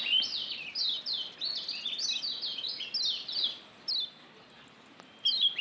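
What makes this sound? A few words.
white-eye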